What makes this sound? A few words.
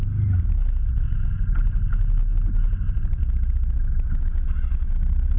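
car engine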